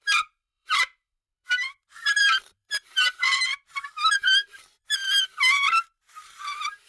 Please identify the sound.
Sound effects > Objects / House appliances
Soap tray sliding (annoying sound) 2
Subject : Sliding a plastic soap tray against the bathroom sink, to make this stringent/strident sound. Date YMD : 2025 04 22 Location : Gergueil France. Hardware : Tascam FR-AV2, Rode NT5 Weather : Processing : Trimmed and Normalized in Audacity.
NT5, soap-tray